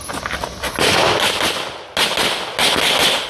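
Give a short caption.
Rapid pistol fire from a Canik METE SFT Pro 9mm competition pistol: sharp shots in quick pairs and short strings.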